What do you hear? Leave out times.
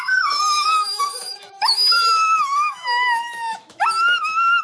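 Husky howling in long wails that each start high and slide down in pitch, four in a row, after a short quiet rising whine.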